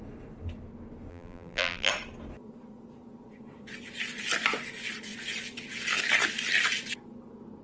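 Two quick taps about one and a half seconds in, then a wooden spoon stirring dry pancake ingredients (flour, salt, sugar) in a plastic mixing bowl: scraping for about three seconds. One more tap near the end.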